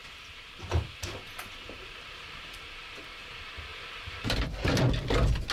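Wooden garden shed door being pulled open: a quick cluster of loud knocks and scrapes near the end. A single softer knock comes about half a second in.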